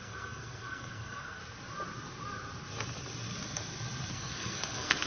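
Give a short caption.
N-gauge model trains (Keihan 1000 and 7200 series) running on track: a high motor and wheel whir with rapid irregular clicking of the wheels over the rail joints, growing steadily louder as a train comes round toward the camera.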